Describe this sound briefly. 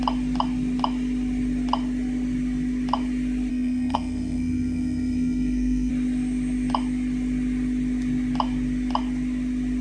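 Geiger-counter dosimeter clicking out single counts at natural background radiation.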